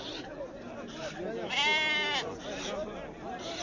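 A sheep bleating once, a single quavering call of under a second about two seconds in, over the murmur of men talking.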